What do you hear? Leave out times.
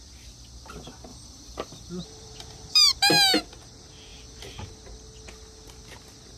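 Steady high-pitched insect chorus.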